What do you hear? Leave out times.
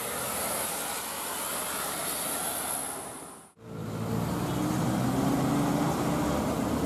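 Diesel engines of sand-loaded light dump trucks labouring up a hill, mixed with passing motorcycles and road traffic.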